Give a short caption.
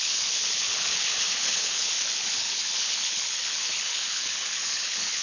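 Norwegian State Railways class 21c steam locomotive No. 376 running in past the platform with a steady, loud hiss of steam that swells as it draws level and passes.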